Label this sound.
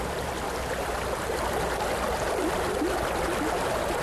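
river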